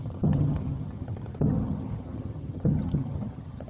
Vogelsang, ex Soviet base, Germany - Stepping on rotten floor boards in the derelict sports hall
The wooden floors in Vogelsang's sports hall crack underfoot. But outside trees now grow unhindered throughout this abandoned Soviet military base, now a nature reserve. It is a 2km walk from the station or nearest road. One is free to explore the derelict buildings, which are open to wind and weather. It is an atmospheric place that surprises with unexpected details like colourful murals and attractive wallpapers in decaying rooms. There is a onetime theater and a sports hall with ancient heating pipes dangling down the walls. Lenin still stands carved out in stone. Forest wildlife is abundant and springtime birds a joy to hear.